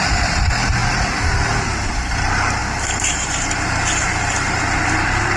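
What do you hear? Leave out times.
Farm tractor engine running as it works a dry field with a disc harrow, its hum shifting in pitch with the load.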